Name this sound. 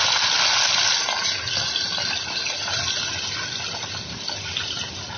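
frying fish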